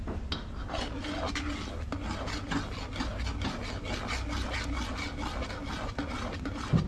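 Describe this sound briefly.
Spoon scraping around the bottom of a pot in quick, continuous strokes, stirring milk pera that has cooked down thick.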